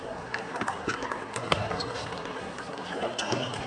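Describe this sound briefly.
Table tennis balls clicking sharply off tables and paddles at irregular intervals, in a sports hall.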